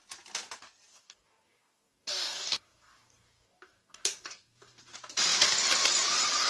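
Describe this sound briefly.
Electric kitchen robot's chopper running in several bursts, grinding herbs: two short pulses.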